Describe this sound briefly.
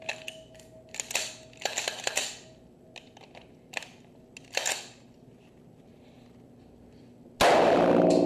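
Light clicks and knocks of an AR-15 rifle being handled.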